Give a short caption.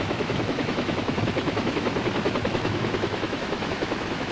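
Piasecki H-21 troop-carrier helicopters running on the ground, rotors turning with a rapid, even chopping beat over a steady engine noise.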